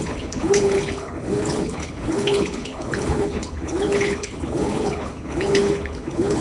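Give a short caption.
Brastemp BWK14 14 kg top-load washing machine agitating a load of jeans.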